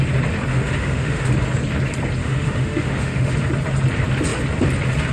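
Hot oil sizzling and crackling in a wok as fried chicken karaage is lifted out with a wire strainer, over a steady low hum of kitchen equipment. A few light metal clicks of the utensils against the wok.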